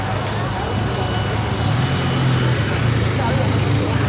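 A vehicle engine running steadily with a low hum, slightly stronger about halfway through, under crowd chatter.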